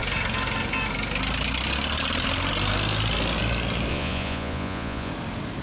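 Massey Ferguson 240 tractor's three-cylinder diesel engine running as the tractor pulls away and drives off, its note stepping up about one and a half seconds in and growing fainter near the end.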